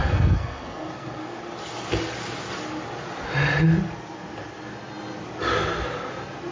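A person breathing close to the microphone: four separate breaths, one with a short catch of the voice about halfway through.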